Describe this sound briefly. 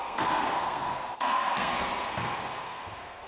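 Racquetball rally.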